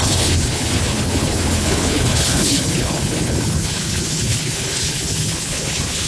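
Steady hissing noise over a low, even hum. There is no distinct single event.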